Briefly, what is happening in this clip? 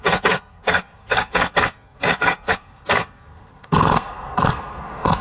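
Airsoft gun firing rapid single shots and short bursts, about two dozen in quick runs.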